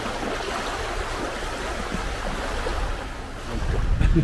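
Small waves lapping and washing in shallow sea water at the shoreline, a steady hiss. Wind rumbles on the microphone and grows louder near the end.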